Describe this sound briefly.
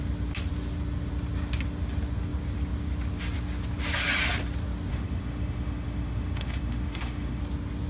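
Light handling noises of a vinyl picture disc and card mat boards being laid into a wooden picture frame on a tabletop.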